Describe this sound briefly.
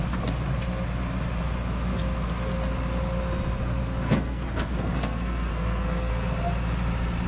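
An engine running steadily at a constant pitch.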